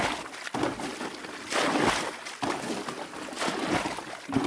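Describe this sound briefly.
Rainwater being bailed out of a small fishing boat.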